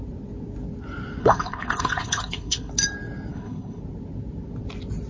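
Watercolor paintbrush dipped into a glass water jar: a water plop with a quick rising pitch about one and a half seconds in, then a couple of seconds of small clicks and clinks against the glass.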